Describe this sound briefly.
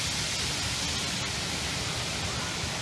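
Passenger coaches of a steam-hauled train rolling slowly past, their wheels giving a steady low rumble on the rails.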